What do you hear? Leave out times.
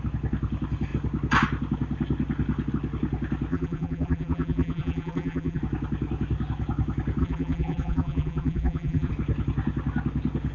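An engine running steadily at an even speed.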